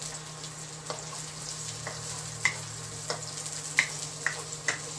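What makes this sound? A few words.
frying food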